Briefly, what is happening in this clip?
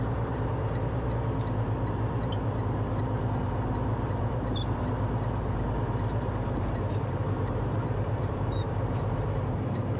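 Semi truck's diesel engine running steadily, heard from inside the cab as the truck drives slowly over dirt.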